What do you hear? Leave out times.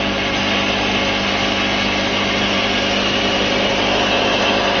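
Steady machine hum with an even hiss, holding the same pitch and level throughout.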